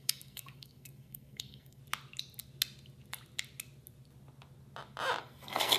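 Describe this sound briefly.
Wet, sticky sounds of thick white slime glue in a glass bowl.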